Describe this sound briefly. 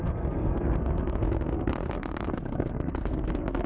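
Rocket engines during ascent, heard from the ground: a steady, crackling rumble with a slowly shifting hollow tone, fading slightly as the rocket climbs away.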